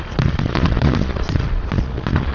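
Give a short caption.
Aerial firework shells bursting in quick succession.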